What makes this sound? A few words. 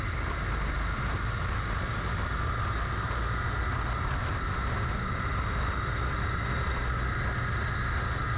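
motorcycle engine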